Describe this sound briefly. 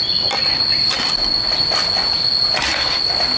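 Insects droning outdoors: one steady high-pitched whine that never breaks. Scattered short clicks and knocks from handling or work sound over it.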